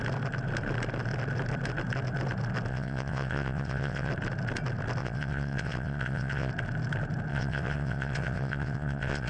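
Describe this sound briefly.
Wind rushing over the microphone of a camera mounted on a moving bicycle, mixed with road noise. It stays steady.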